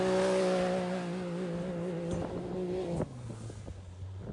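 Can-Am Maverick X3 side-by-side launching at full throttle: the engine revs climb steeply, then hold high and steady as it pulls away. About three seconds in, the sound drops suddenly to a fainter, lower engine note.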